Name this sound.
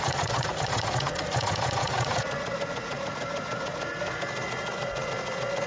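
machine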